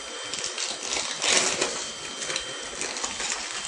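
Crinkling and rustling of a plastic cheese-slice wrapper being peeled off by hand, in irregular crisp bursts, loudest about one and a half seconds in.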